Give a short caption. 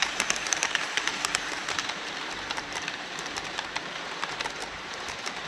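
HO-scale model trains running on the layout's track.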